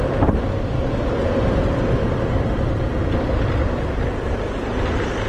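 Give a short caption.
Scooter riding along an asphalt street: a steady hum from the drive over low road rumble and wind on the microphone.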